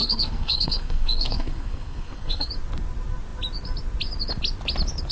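Quail chick peeping: a run of short, high cheeps, several a second, with a brief pause partway through.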